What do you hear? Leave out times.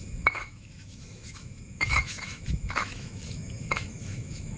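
Stone pestle grinding a soft tempeh fish-bait paste in a stone mortar: a low scraping rub broken by irregular sharp clinks of stone on stone.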